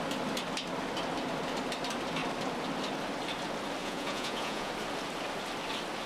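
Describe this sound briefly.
Heavy rain and hail falling on a wooden deck and lawn: a dense, steady hiss full of sharp ticks of impacts.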